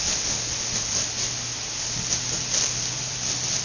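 Steady background hiss with a faint low hum, and no distinct event standing out.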